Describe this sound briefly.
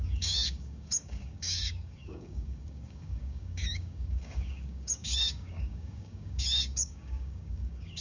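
Olive-backed sunbirds calling.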